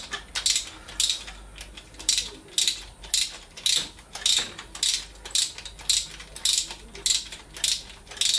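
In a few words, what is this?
ratchet wrench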